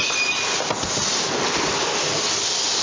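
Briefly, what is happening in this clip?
Cardboard shipping carton being slid up off a plastic-wrapped soft-serve ice cream machine: a steady scraping rustle of cardboard against plastic film.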